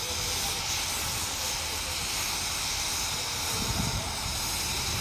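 Steam ploughing engine letting off steam in a steady hiss, with a low rumble underneath.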